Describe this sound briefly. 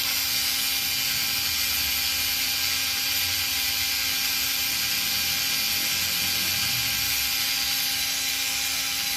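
The small electric motor of a model-car tyre truing lathe running at a steady speed, spinning the axle with its rubber wheels: an even whine with a low hum beneath.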